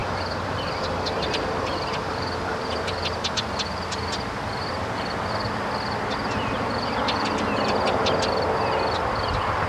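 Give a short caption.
Outdoor ambience: a steady low rumble, with a high, evenly pulsing tone repeating throughout.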